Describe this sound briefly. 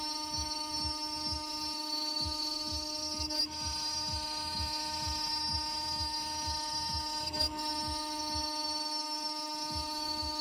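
A CNC router's 2.2 kW, 24000 rpm electric spindle milling a pocket in thick aluminum plate with a small end mill: a loud, steady whine of several tones over a fast low pulsing.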